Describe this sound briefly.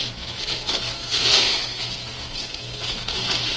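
Wrapping paper rustling and crinkling in repeated bursts as presents are unwrapped, over a steady low hum.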